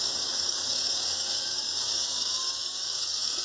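Freshly rebuilt HO scale Life-Like GP38-2 pancake motor running steadily on bench power, turning its gears and wheels. The motor runs, so the rebuild has worked.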